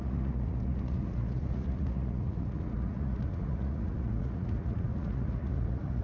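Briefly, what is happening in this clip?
Steady low rumble of an airliner in flight, heard from inside the cabin on approach with the flaps down, with a faint steady whine above it.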